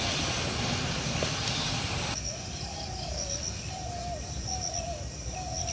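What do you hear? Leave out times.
Outdoor rural ambience: a bird calling over and over in short phrases.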